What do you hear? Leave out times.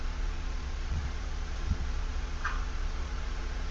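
Steady low electrical hum from the recording setup, with a few faint clicks and soft thuds.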